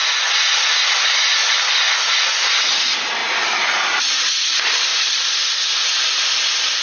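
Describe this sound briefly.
Cutting torch hissing steadily as it cuts through the truck's frame crossmembers, with a few brief breaks as the cut stops and restarts.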